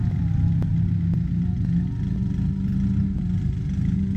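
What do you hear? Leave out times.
Turbocharged diesel engine of a Thai long-tail racing boat running hard at speed.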